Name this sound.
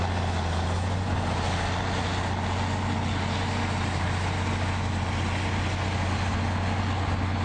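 diesel engine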